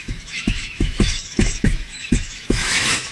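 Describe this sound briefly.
A large flock of gulls, mostly black-headed gulls, calling faintly.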